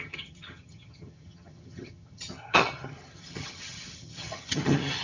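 A low steady hum with a few scattered short knocks and clicks, the sharpest about three seconds in and a louder cluster near the end.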